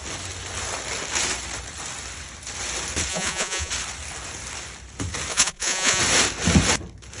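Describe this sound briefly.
Gift tissue paper rustling and crinkling as sheets are pulled from their plastic pack, shaken open and crumpled into a plastic basket.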